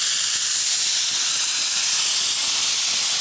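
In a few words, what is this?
steam locomotive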